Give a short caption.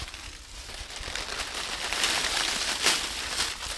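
Footsteps crunching and rustling through dry fallen leaves on a hillside.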